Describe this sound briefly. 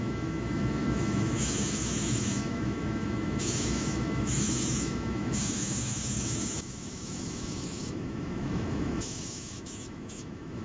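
Repeated short blasts of compressed air hissing from a gravity-feed paint spray gun, blown over the bumper cover to clear dust before the next coat. Under the blasts runs a steady low rumble with a hum.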